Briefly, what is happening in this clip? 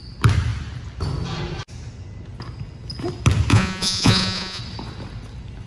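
A basketball dribbled hard on a hardwood gym floor, in quick runs of bounces, with short high sneaker squeaks on the court now and then.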